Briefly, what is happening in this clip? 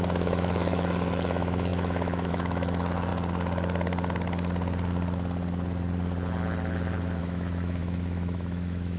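Robinson R22 Beta helicopter in flight, its two-blade main rotor and piston engine giving a steady low hum that slowly fades as it moves away after takeoff.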